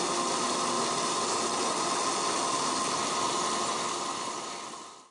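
Steady, even hiss of outdoor background noise. It fades away about four and a half seconds in and ends in a short click.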